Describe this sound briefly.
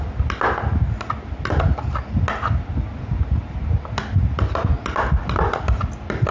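Irregular light clicks and taps of kitchenware against a stainless steel mixing bowl as chopped onion and minced ginger are tipped in, with a faint steady hum underneath.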